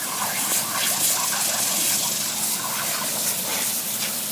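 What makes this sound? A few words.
hose leak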